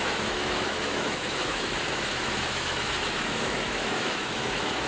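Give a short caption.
Vermeer horizontal grinder running under load, its diesel engine and grinding drum chewing up wooden pallets and scrap timber into chips.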